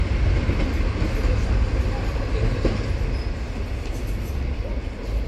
Nova Gorica, Nova Gorica, Slovenija - Train station Nova Gorica Departure to Bohinjska Bistrica
Departure of passenger train at 11:20 from Nova Gorica to Bohinjska Bistrica. Zoom H5 with LOM Uši Pro.